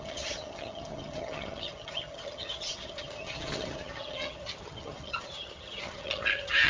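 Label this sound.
finch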